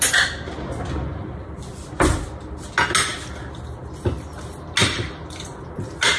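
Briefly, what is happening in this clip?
Metal spoon clinking against a glass baking dish while mixing cubed pork in its marinade.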